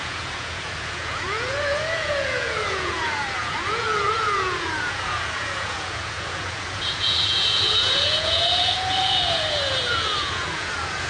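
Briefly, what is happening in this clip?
Steady low hum of a diesel locomotive idling.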